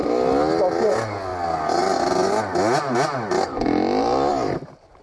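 Kawasaki KX80 single-cylinder two-stroke dirt bike engine revving up and down over and over as the bike struggles in deep snow, then cutting out abruptly near the end.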